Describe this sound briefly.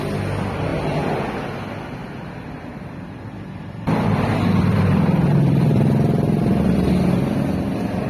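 Motor vehicle engines passing: one swells and fades.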